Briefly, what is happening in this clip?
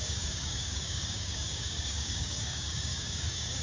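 Steady chorus of buzzing insects, a high even drone that does not change, over a low steady rumble.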